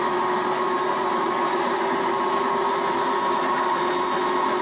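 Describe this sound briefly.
A homemade metal lathe running, its three-jaw chuck spinning a steel bolt.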